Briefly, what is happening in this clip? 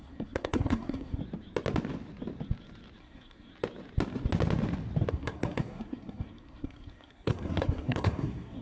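Star mine fireworks: aerial shells fired and bursting in rapid volleys.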